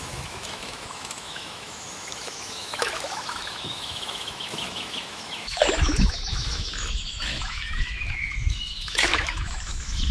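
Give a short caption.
Canoe paddling on a calm river: paddle strokes with water splashing and trickling off the blades.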